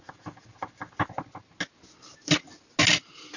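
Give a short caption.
Hand-tool and router handling on a plywood workbench: scattered sharp clicks and knocks as an awl marks through a plastic template and a plunge router is moved and its depth setting adjusted.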